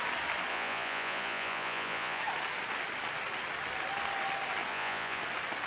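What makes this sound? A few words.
crowd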